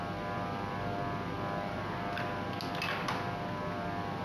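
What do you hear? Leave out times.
Tensile test rig's drive running with a steady hum as it pulls a 15 mm plastic push-fit coupler apart, the load climbing toward the roughly 1300 N at which the fitting fails.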